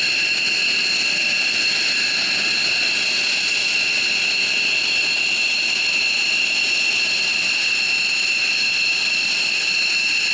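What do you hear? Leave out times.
F-15J Eagle's Pratt & Whitney F100 turbofan jet engines running steadily, a loud rush of jet noise with several high whining tones held at constant pitch.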